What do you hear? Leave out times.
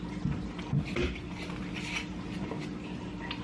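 Eating and table noises from two people at a meal.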